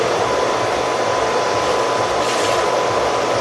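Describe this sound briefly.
Electric potter's wheel running steadily, its motor giving a low hum with a faint steady tone, while wet hands rub against the spinning clay.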